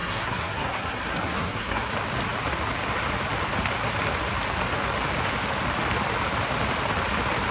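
Heavy rain falling steadily: an even hiss with a few faint ticks.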